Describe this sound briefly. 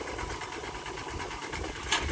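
Small engine of a two-wheel farm tractor pulling a trailer, chugging at a fast even beat.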